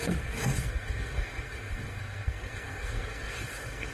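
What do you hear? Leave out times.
A few short wooden knocks and clunks from a plywood fold-out tabletop on folding metal legs being fitted and settled.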